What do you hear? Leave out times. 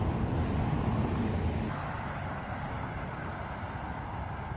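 Road traffic on a wet street: tyre hiss on wet asphalt.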